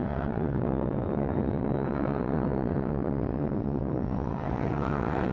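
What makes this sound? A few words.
jet engine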